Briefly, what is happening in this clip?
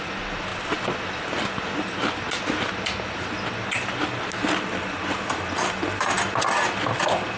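Metal spoon scraping and chipping at thick frost inside a freezer compartment: irregular, slightly crunchy scrapes and clinks of metal on ice, coming in several denser bursts.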